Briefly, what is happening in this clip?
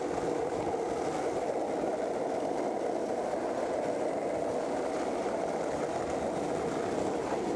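Skateboard wheels rolling steadily on smooth pavement, a continuous rumbling hiss.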